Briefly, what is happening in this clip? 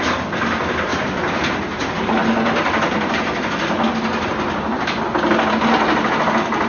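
Lift hill chain of Tatsu, a B&M flying roller coaster, clattering as it hauls a train up, with rapid clicking from the chain and anti-rollbacks over a low hum.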